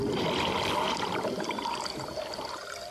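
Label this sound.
whale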